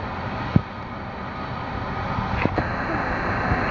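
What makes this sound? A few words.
jet engine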